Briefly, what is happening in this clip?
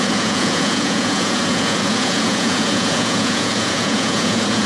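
Steady jet turbine noise: a dense rushing hum with a high whine.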